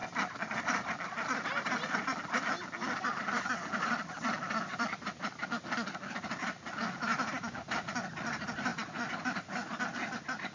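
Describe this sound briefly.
A small flock of young ducks quacking continuously, many short calls overlapping.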